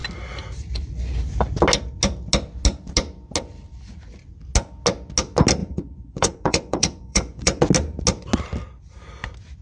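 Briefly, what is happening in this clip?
A metal tool tapping against an old transmission axle seal to work it loose from the case.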